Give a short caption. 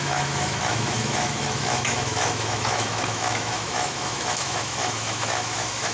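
Canon iR1024iF copier running a copy cycle.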